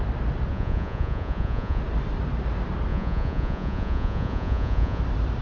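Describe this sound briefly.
Steady city road traffic from a busy multi-lane street: engines and tyres running together in a continuous hum.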